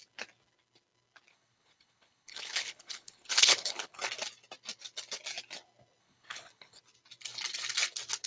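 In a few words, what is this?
card pack wrapper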